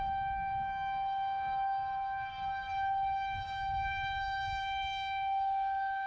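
Outdoor tornado warning siren sounding one steady, unwavering high tone.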